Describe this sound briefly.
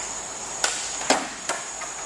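Skateboards on a concrete floor.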